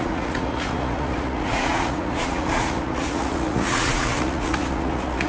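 Soft, faint rustling and brushing of hands pressing rolled pie-crust dough into pie plates, a few light swishes over a steady electrical hum.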